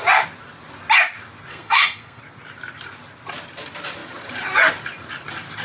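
An American bully barking: four quick sharp barks in a row, two more spaced barks, then a fainter one near the end.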